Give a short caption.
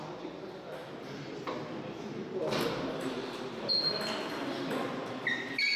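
Table tennis ball being struck back and forth by bats and bouncing on the table: sharp, short, high pings that come in several short runs of hits, with pauses between points. Crowd chatter from the hall runs underneath.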